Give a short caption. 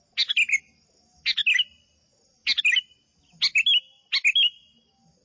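Sooty-headed bulbul (kutilang) calling loudly and persistently.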